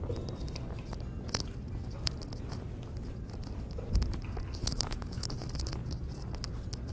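Irregular crackles, clicks and rustles of a phone being handled and brushing against clothing, over a faint low rumble.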